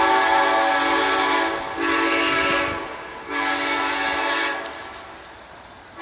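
Horn of a departing Talgo passenger train sounding four blasts: a long one, two shorter ones after short gaps, and a fourth starting near the end. Each blast is a chord of several steady tones, and the horn grows fainter as the train draws away.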